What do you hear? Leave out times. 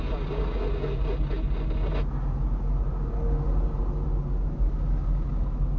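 Steady low rumble of a car's engine and tyres heard from inside the cabin while driving slowly along a city street.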